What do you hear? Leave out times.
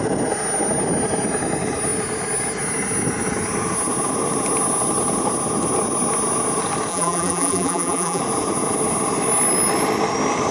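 Small model jet turbine in an RC Viperjet running with a high whine over a steady exhaust rush as the jet taxis.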